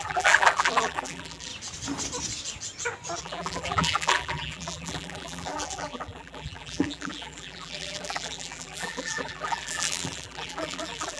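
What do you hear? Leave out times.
A flock of Aseel chickens clucking and calling, with short pitched calls coming in bunches.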